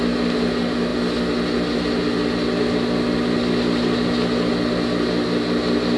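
Steady electric motor hum from a Jontex industrial sewing machine left running idle, with no stitching.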